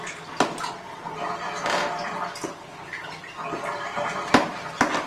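Water splashing and sloshing in a bathtub as hands scrub in it, with a few sharp splashes.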